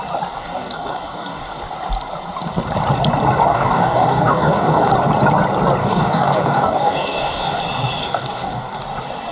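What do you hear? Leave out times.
Scuba regulator breathing underwater.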